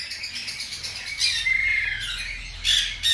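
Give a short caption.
Newborn hamster pups squeaking: many short, high-pitched squeaks and chirps, some falling in pitch, over rustling and crackling of seed husks in the nest.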